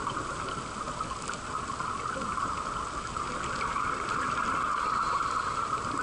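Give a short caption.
Scuba diver's breathing heard underwater.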